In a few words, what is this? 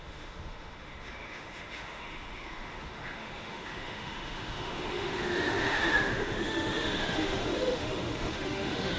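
electric train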